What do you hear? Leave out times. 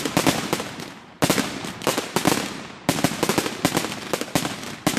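Daytime fireworks barrage with salutes: sharp bangs and crackling fire in fast succession.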